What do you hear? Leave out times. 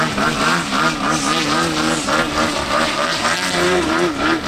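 Engine and propeller of a large aerobatic radio-controlled model plane in flight.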